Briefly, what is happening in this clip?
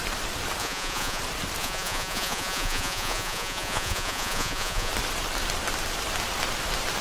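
Steady rain falling on grapevine leaves, with many separate drops ticking close by over an even hiss.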